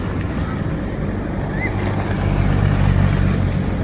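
Low steady car-engine hum heard from inside a car cabin, swelling about halfway through as a car approaches on the snowy road. A couple of faint high cries from children sledging on the hill rise above it.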